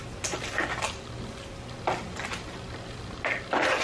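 Snack wrappers and packaging crinkling in several short, separate rustles as candy is handled.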